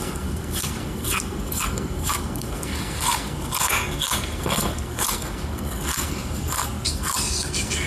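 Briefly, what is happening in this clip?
Buck knife cutting a fillet from a largemouth bass: irregular short crunching clicks as the blade works through the flesh and around the bones.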